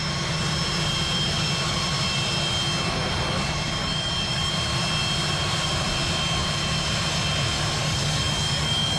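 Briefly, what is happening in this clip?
Aircraft de-icing rig spraying de-icing fluid from a hand nozzle onto a jet's wing: a steady loud rumble and hiss under a constant high whine.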